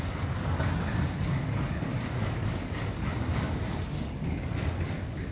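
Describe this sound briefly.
Pan Am Southern freight train of autorack cars passing close by.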